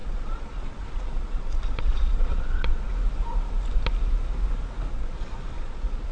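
Paddle strokes from a solo whitewater canoe on calm water, with three short sharp clicks in the middle, over a steady low rumble.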